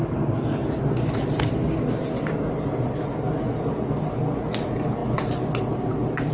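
Handling noise: faint, irregular small clicks and taps over a steady low hum.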